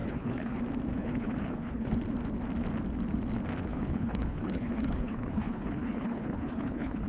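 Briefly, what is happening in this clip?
Mountain bike rolling fast down a dirt track: a steady rumble of tyres on the dirt, with crackling grit and rattles from the bike throughout.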